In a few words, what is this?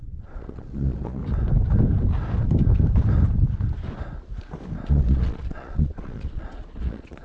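wind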